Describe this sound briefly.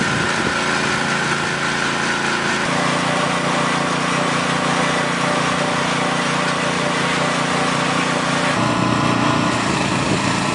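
Small petrol engine of a pressure washer running steadily, its tone changing abruptly several times.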